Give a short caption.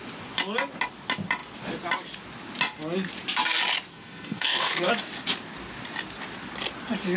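Steel bricklaying trowel working mortar on concrete blocks: repeated short scrapes and metallic clinks as mortar is spread, cut off and blocks are tapped down, at an irregular pace.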